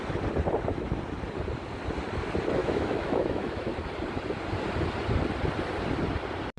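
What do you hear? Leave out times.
Baltic Sea surf breaking steadily on the beach and over the wooden groynes, with wind buffeting the microphone.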